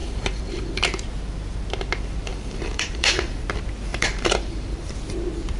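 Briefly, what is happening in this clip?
Sharp, irregular plastic clicks and taps as a white plastic toy dog is handled and a small screwdriver works the screw of a plastic cover panel on its underside.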